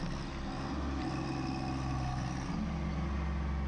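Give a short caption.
Kubota B2601 compact tractor's three-cylinder diesel engine running steadily, its note shifting up and down with load as the stump bucket on the front-end loader digs into the soil.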